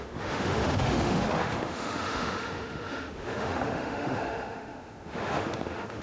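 Wind rushing across the microphone over open water, with a couple of sharp clicks just after the start.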